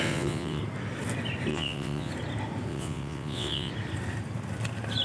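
Small birds chirping now and then in the fields, over a low outdoor rumble, with a rustle at the start and a couple of sharp knocks of handling in soil.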